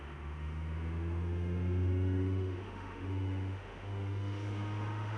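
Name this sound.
coach engine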